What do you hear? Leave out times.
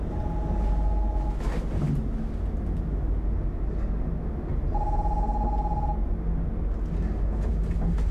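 Nokia mobile phone ringing with an incoming call.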